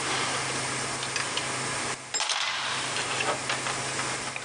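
A few light metallic clinks as the thin steel separator plate of a 700R4 transmission's valve body is handled and lifted off the case, over a steady hiss and low hum.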